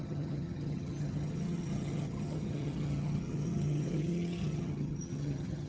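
Street traffic: a steady low rumble of vehicles, with one engine humming louder as it passes close by, about one and a half to four and a half seconds in.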